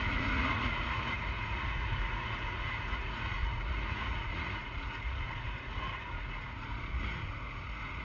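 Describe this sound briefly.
Dirt bike engine running under the rider.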